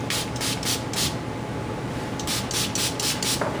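A small finger-pump spray bottle misting plain water onto paper: a quick run of about four short sprays, then about six more in the second half.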